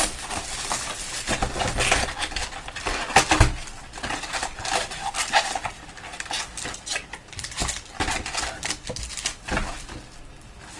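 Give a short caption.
A 2015-16 Panini Select basketball hobby box being opened by hand and its packs laid out on the table: rustling cardboard and pack wrappers, with many light clicks and taps and a few sharp knocks as packs are set down.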